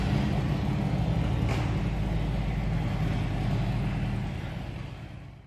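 Motorcycle engine running with a deep, steady rumble that fades away over the last second or so.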